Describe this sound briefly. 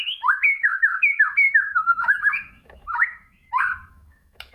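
White-rumped shama (murai batu) singing: a long run of varied, fast phrases of rapid down-sweeping notes and trills, broken by short pauses.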